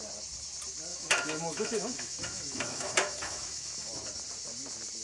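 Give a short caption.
Steady high-pitched chirring of insects, with a few sharp knocks.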